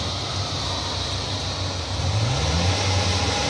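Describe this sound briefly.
Kubota DC-70 rice combine harvester's diesel engine running.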